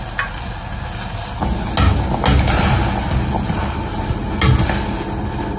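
Cucumber slices slid off a plate into a stainless saucepan of simmering water: a few sharp clicks and knocks against the pot, the loudest two about halfway through and another near the end, over faint bubbling water.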